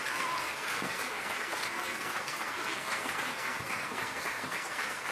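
An audience applauding steadily, with many hands clapping at once.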